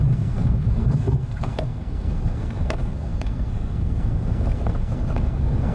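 Honda Element heard from inside the cabin on a rutted, slushy dirt road: a steady low rumble of engine and tyres, with scattered knocks and rattles as the car jolts over the ruts.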